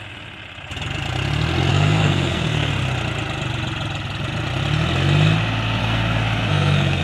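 John Deere 5050 tractor's diesel engine working under load as it pulls a loaded trailer through soft dirt. It gets louder about a second in, and its revs rise and fall a few times.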